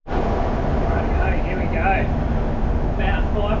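Steady rumble of a large 61-seat passenger bus's engine and road noise, heard from the driver's seat while driving. It starts abruptly just after a brief silence.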